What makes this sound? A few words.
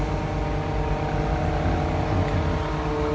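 engine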